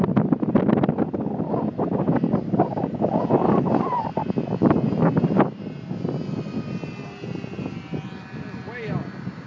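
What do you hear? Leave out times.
A radio-controlled stick model airplane's engine drones steadily high overhead.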